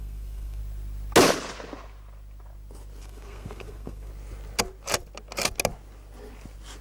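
A single shot from a Ruger 77/22 bolt-action rifle in .17 WSM rimfire about a second in, a sharp crack with a brief echoing tail, fired while sighting in the scope. A few seconds later a quick run of metallic clicks as the bolt is worked to eject the case and chamber the next round.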